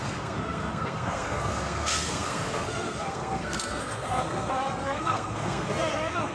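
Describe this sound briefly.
Busy street noise: people talking in the background over a steady traffic hum.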